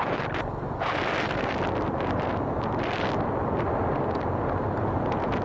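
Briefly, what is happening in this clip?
Steady engine and road noise from a vehicle driving along a road.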